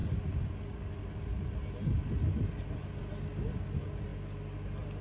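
A loud, steady low rumble with a steady hum running through it.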